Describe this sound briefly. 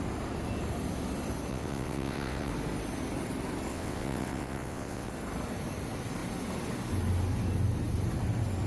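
Diesel engines of heavy construction machinery, a wheel loader among them, running steadily with a loud low rumble.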